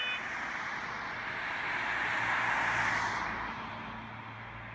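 A car passing close by: its tyre and engine noise swells to a peak about halfway through and then fades away, leaving a steady low engine hum.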